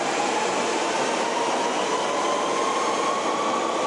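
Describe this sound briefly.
London Underground Piccadilly line 1973 Stock train accelerating.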